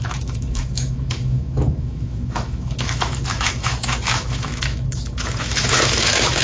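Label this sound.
shrink wrap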